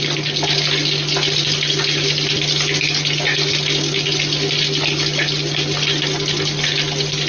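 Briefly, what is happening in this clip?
A stone pestle grinding wet chili paste in a stone mortar: a continuous gritty, wet crushing and scraping, full of small clicks, over a steady low hum.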